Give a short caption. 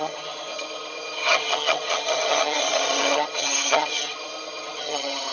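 Wood lathe running with a steady motor whine while a gouge cuts the spinning wood blank, throwing off shavings.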